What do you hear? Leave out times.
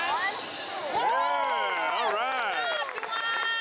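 A basketball game in a gym: a ball bouncing on the hardwood court and sneakers squeaking, under steady chatter from players and spectators, all echoing in the hall.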